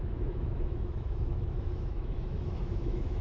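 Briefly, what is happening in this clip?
Wind rushing over the microphone of a camera on a moving bicycle.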